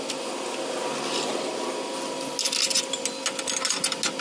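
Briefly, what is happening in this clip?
Light metal clicks and clinks as a rear track bar bracket and its sleeve are handled and fitted onto a Jeep's rear axle.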